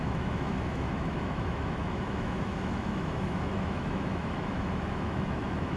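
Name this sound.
traffic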